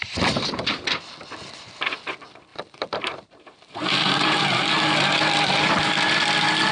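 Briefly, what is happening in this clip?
Fellowes P-35C paper shredder: its motor runs.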